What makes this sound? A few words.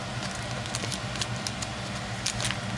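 plastic packaging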